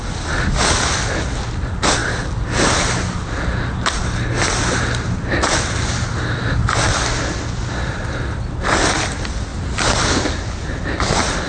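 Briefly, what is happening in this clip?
A rake dragged through dry, dead grass and old leaves.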